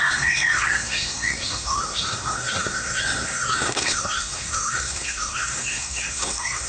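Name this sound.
birds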